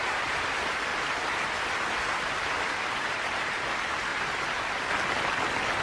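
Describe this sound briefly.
Large crowd applauding.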